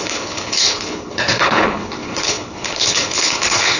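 Scissors snipping through a small blind-box toy package and being set down on the table, then the wrapping crinkling as it is pulled open by hand: a string of irregular sharp clicks and crackles.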